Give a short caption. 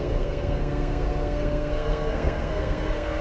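Porsche 944 race car's four-cylinder engine heard from inside the cabin while lapping a track.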